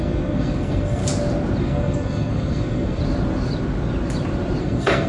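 Knife cutting an apple on a cutting board: a few faint taps, then one sharper knock near the end, over a steady low background hum.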